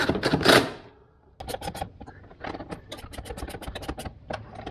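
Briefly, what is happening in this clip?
Socket ratchet on a long extension clicking as a screw is run in.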